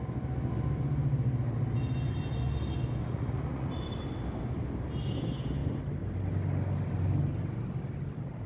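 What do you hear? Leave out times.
Steady road traffic passing on a busy city road.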